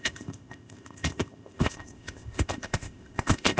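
Irregular clicks, taps and light knocks as a Samsung LE32M87BD TV's main circuit board is handled, lifted and turned over on the set's metal chassis.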